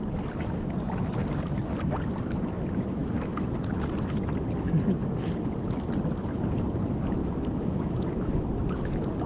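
Steady rush of shallow river water, with the swish and splash of legs wading through it, and a single short knock about five seconds in.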